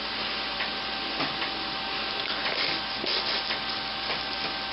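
A few faint, irregular light clicks and taps of bamboo double-pointed knitting needles being handled, over quiet room tone.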